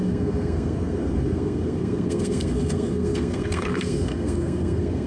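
Steady low rumble and hum of a ship's engines and machinery heard on board, with a few short paper rustles a little before the middle as log book pages are turned.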